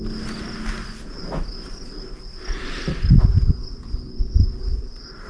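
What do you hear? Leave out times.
A steady, high-pitched insect trill, slightly wavering.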